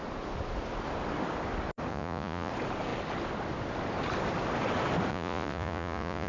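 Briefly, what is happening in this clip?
Sea waves washing over a rocky shoreline, with wind buffeting the microphone.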